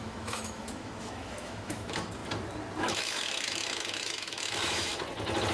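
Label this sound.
motorcycle engine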